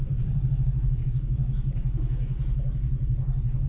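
A small engine running steadily at idle: an even low hum that sets in just after the start.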